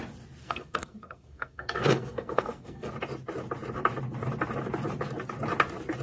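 Hand tightening a screw on the plastic housing of a green-onion shredder while reassembling it: light rubbing and scraping with scattered small clicks.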